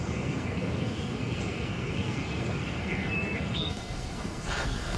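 Forest ambience: a steady low rumble with faint, thin bird calls. Near the end come short rustling sounds, as of someone moving through brush.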